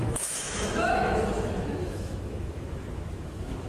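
One sharp crack from a messer strike in a sparring bout, about a third of a second in, trailed by a short bright hiss; voices follow.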